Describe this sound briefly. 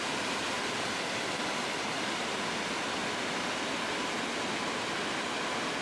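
Todtnau Waterfall, a tall cascade over a rock face, rushing steadily.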